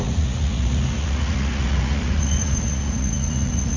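A steady low mechanical rumble, even throughout with no distinct knocks.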